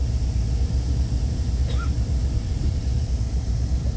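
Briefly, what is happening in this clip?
Steady low rumble of a moving train, heard from inside the passenger carriage.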